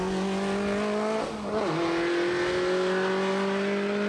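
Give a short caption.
Škoda 120 LS race car's rear-mounted four-cylinder engine at full throttle up a hill climb, its pitch climbing steadily in each gear and dropping at every upshift, several times over.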